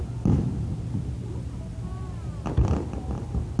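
Firework shells bursting: three sharp bangs, about half a second in, near three seconds, and just before the end, over a steady low rumble.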